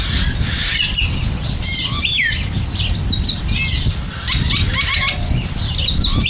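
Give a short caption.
Great-tailed grackle calling over and over: a busy run of sharp clicks, squeaky whistles and quick rising notes, with a steady low rumble underneath.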